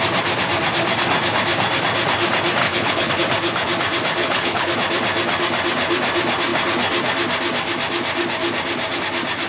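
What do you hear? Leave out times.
Water-powered frame saw with several blades sawing through a log.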